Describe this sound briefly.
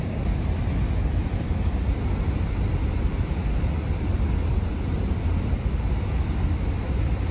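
Horseshoe Falls at Niagara: the water plunging over the brink makes a loud, steady rush, heaviest in the low range.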